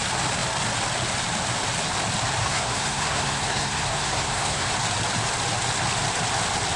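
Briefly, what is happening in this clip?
Decorative fountain's water jets and falling sheet of water splashing steadily into its basin, growing gradually louder.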